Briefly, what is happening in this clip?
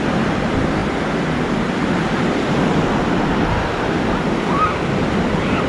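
Atlantic surf washing up a sandy beach: a steady rushing noise that swells and eases slightly, with some wind on the microphone.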